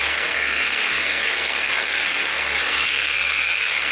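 Hilti TE 905 electric demolition hammer switched on and running steadily at full speed, staying on rather than cutting out, with its broken speed pickup ring replaced.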